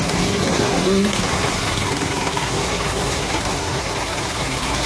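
Forklift engine running steadily at low revs, with a brief louder humming whine laid over it for about a second near the start.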